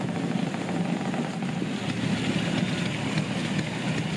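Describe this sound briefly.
Classic trials motorcycle engine with the throttle blipped up and down, its pitch rising and falling, while the bike climbs through a rocky stream, over the rush of water.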